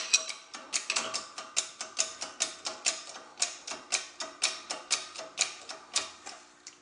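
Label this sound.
shop press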